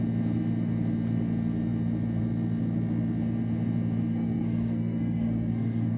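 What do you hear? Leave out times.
Steady cabin drone of a Boeing 767 in flight, its two turbofan engines and the airflow heard from inside the passenger cabin, a loud constant rumble with several steady low hums.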